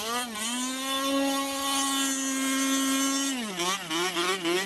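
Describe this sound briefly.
Two-stroke petrol engine of a Losi 5ive-T 1/5-scale RC truck revving up and down while drifting on snow.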